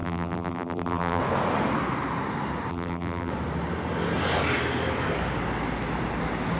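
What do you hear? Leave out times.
Steady road traffic noise, with individual vehicles swelling past several times.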